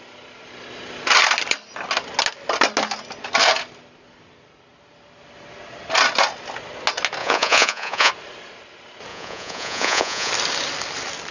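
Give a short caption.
A car tyre rolling slowly over plastic toys on asphalt and crushing them: repeated bouts of crackling and crunching plastic with sharp cracks and snaps, separated by short pauses.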